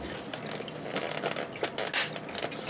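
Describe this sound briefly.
Cardboard packaging being handled: a white fan-pack box opened and its inner cardboard box slid out, with scattered taps, scrapes and rustles.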